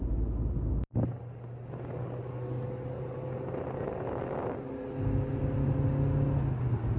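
Car engine and road noise heard inside the cabin while driving: a heavy low rumble that drops out abruptly about a second in, then a steady engine hum with a few level tones, growing louder near the end.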